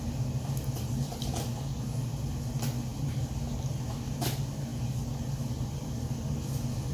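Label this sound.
camera lens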